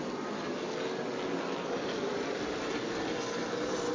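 Super late model stock cars' V8 engines running at racing speed around the short oval, a steady sound with no break.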